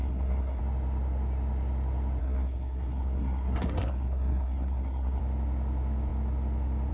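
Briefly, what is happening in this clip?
Tow truck's engine running steadily, a loud, even drone heard close up through the truck it is mounted on.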